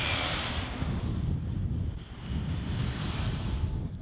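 A car driving past close by, its tyre and engine noise loudest at the start and fading over about three seconds, while heavy wind buffets the microphone throughout.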